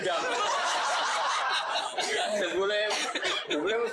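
A man talking, with chuckling mixed in.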